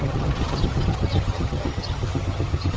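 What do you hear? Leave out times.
Motor vehicle engines on a street.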